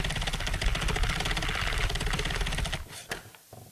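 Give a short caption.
Hand-cranked rotary flip-book (mutoscope) being turned: its cards snap over one after another in a fast, even clatter.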